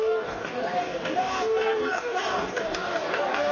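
Several men's voices talking at once in a crowd, with no other sound standing out.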